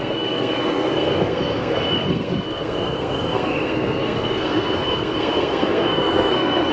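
Jet airliner engines running: a steady rush of engine noise with a thin high whine, slowly growing louder.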